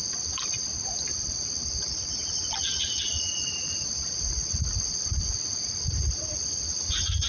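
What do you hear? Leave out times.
Steady high-pitched insect chorus.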